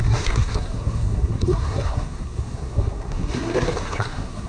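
Wind buffeting the microphone in an uneven low rumble, with small waves lapping on a rocky shore.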